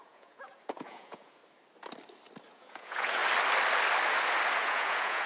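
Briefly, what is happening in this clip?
Tennis ball being struck in a rally.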